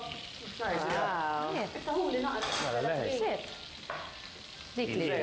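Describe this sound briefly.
Food sizzling in a hot frying pan, a steady frying hiss, with a voice heard briefly now and then over it.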